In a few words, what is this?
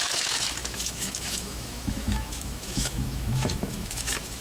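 plastic wrapper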